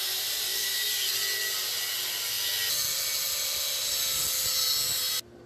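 Power tool cutting into the metal of a Hydro Boost brake booster held in a vise, a loud steady cutting noise that cuts off suddenly near the end.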